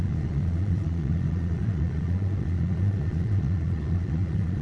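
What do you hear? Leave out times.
Steady cabin noise inside a Boeing 777-300 airliner on descent: a deep, even rumble of engines and airflow heard at a window seat.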